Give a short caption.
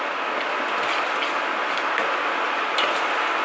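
Thick tomato meat sauce simmering with a steady sizzling hiss while it is stirred with a slotted spoon in a nonstick pan.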